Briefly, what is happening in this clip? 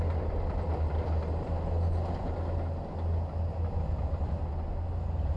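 Heavy diesel earthmoving machinery running steadily: a continuous low engine drone with a rough mid-range noise and no clear changes in speed.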